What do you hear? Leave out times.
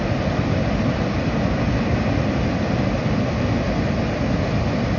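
Rain-swollen mountain stream rushing steadily over rocks and spilling over a low concrete weir, a constant wash of water noise with no pauses.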